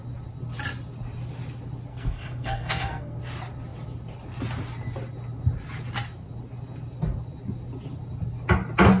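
Hot glass canning jars lifted with a jar lifter and set down on a towel-covered counter: a few short soft knocks and clicks, the loudest near the end, over a steady low hum.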